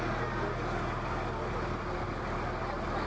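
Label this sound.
fire truck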